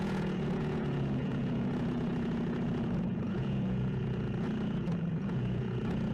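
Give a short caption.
Honda CRF250L's 250 cc single-cylinder engine pulling the bike along a climbing trail.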